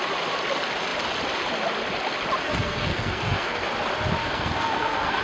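Hot-spring water running and gurgling over travertine terraces, a steady rushing wash.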